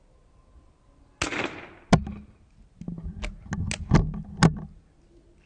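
.22 LR rifle firing a single shot, with a short ringing tail. It is followed by a sharp knock and then a quick string of sharp clicks and knocks as the rifle is handled and its bolt worked.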